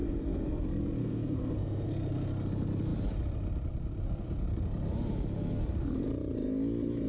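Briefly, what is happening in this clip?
Two-stroke enduro dirt bike engine (Husqvarna TE) running along a trail, its pitch rising and falling again and again as the throttle is opened and rolled off.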